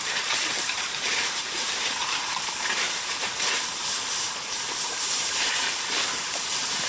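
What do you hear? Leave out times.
Dry grass and brush crackling and rustling as elephants walk and feed close by, many small snaps over a steady hiss. A faint low hum comes in late.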